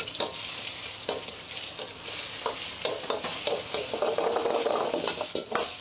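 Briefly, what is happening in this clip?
Fried rice with freshly added beaten egg sizzling in a hot steel wok over a gas burner, stirred and scraped with a metal ladle.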